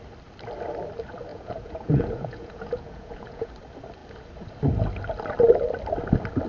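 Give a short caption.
Muffled underwater ambience of bubbling and gurgling water.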